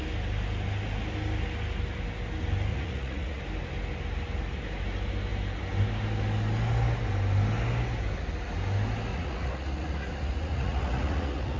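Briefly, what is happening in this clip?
Steady low background rumble of a railway station construction site, with a couple of faint knocks and some faint steady tones later on.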